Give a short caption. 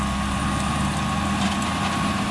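Diesel engines of a Case IH tractor pulling a sugar beet harvester and of the beet truck beside it, running steadily under load while beets are loaded: a steady drone with a thin high tone over it.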